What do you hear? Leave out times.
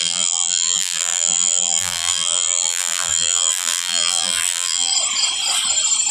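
A steady, high-pitched insect chorus of several shrill tones.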